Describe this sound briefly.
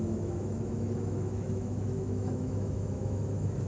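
Z2N double-deck electric multiple unit standing at the platform, its onboard equipment humming steadily as a low drone with several held tones over a hiss.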